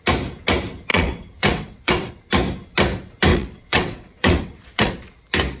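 Hammer striking a cast-iron Columbian bench vise in steady blows, about two a second, each a sharp metallic knock that rings briefly. The blows are driving apart the vise's seized front jaw section.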